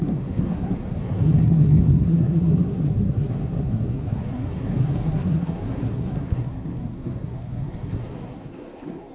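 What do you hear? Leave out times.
Thunder rumbling through heavy, steady rain.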